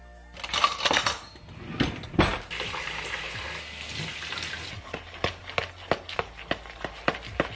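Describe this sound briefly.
Red velvet brownie batter being mixed by hand in a plastic mixing bowl.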